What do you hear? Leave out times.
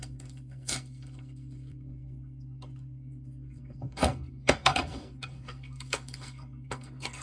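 Ice clinking and knocking against a glass and a plastic ice-ball tray, in a few scattered clicks and knocks.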